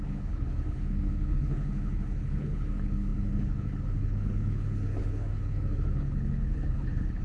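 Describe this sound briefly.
A steady, low mechanical rumble, like machinery or an engine running, with a faint steady high whine above it.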